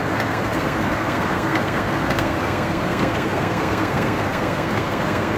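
Steady outdoor background noise, an even hiss with a few faint ticks and no clear bird call.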